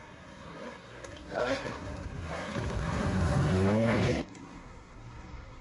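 Polaris Boost turbocharged two-stroke snowmobile revving as it comes down through deep snow, faint at first, then louder with its pitch climbing to a peak about four seconds in before it cuts off suddenly. A low steady engine hum remains after.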